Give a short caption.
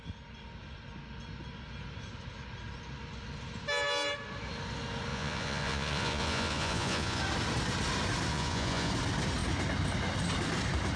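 Container freight train approaching.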